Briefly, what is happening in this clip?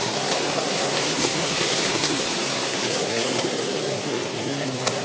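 Steady rushing sea ambience, even in level without distinct wave breaks, with faint scattered light ticks.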